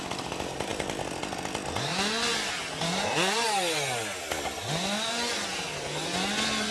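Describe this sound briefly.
Husqvarna 550 XP Mark II two-stroke chainsaw idling, revved up and back down in a series of short throttle bursts.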